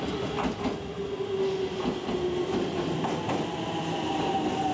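Aichi Loop Railway 2000 series electric train pulling into the platform, its motor whine slowly falling in pitch as it slows, with wheels clicking over the rail joints as the cars pass close by.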